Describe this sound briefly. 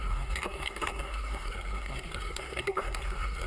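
Bicycle rolling along a gravel and dirt path: steady rumble of the tyres and the ride, with wind on the microphone, and a few sharp ticks and knocks from bumps in the surface.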